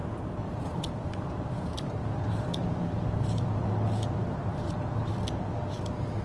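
Small whittling knife slicing shavings off a thin wooden stick, giving short, crisp snicks about every two-thirds of a second as the spear point is shaped like an arrowhead, over a steady low background hum.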